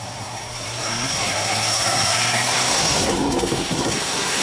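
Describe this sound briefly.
Subaru Impreza WRX STI's turbocharged flat-four boxer engine idling steadily with the bonnet open.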